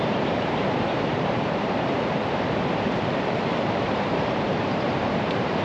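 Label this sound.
river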